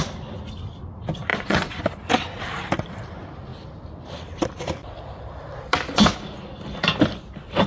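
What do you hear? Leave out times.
Skateboard on concrete: wheels rolling, with a series of sharp clacks from the tail popping and the board landing and striking a metal flat bar.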